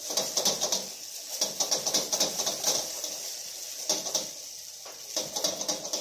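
A cooking utensil scraping and tapping against an iron wok in several bursts of rapid strokes, over a steady high hiss.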